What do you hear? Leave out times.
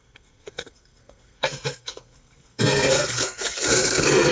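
Shipping packaging being opened by hand: a few small clicks and rustles.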